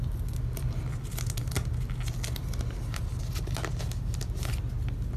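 Crinkling and crackling of a clear plastic card sleeve as a photocard is handled and slid out of it: a run of small crackles, with a sharper one about one and a half seconds in and another about three and a half seconds in.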